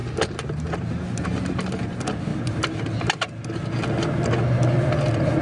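Small metallic clicks and clinks, scattered and irregular, as a nut and washer are threaded by hand onto a harness bar leg's mounting bolt. Under them runs a steady low hum.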